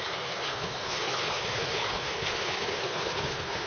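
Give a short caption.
Ocean surf breaking and washing up the beach, mixed with wind buffeting the microphone.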